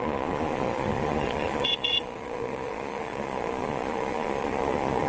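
Steady rushing and humming of a bicycle coasting fast down a long hill, wind and tyre noise on the mic, with two short high beeps about one and a half seconds in.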